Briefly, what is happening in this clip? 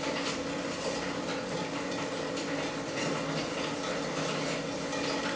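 SEM Model 2-SSD solid-state media disintegrator and its filtration system running under load while USB thumb drives are fed in and cut: a steady mechanical hum with many small clicks and rattles from the drives being shredded in the cutting chamber.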